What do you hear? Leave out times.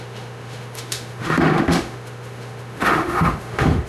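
A dog rummaging with its head inside a bag on a wooden floor.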